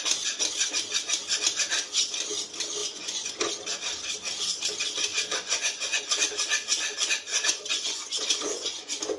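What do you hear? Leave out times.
A utensil stirring and scraping quickly and steadily around a non-stick kadai, working milk that has been cooked down to a thick, crumbly khoya just starting to turn golden for kalakand.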